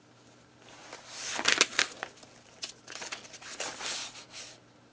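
Sheets of paper rustling and crinkling as a stack of papers is leafed through by hand, in irregular bursts starting about a second in and stopping shortly before the end.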